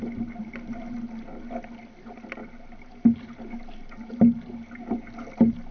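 Water splashing and rushing along the hull of a paddled outrigger canoe, over a steady low hum. In the second half come four or five sharp knocks, about a second apart.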